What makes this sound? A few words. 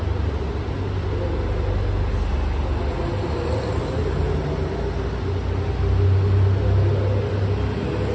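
diesel train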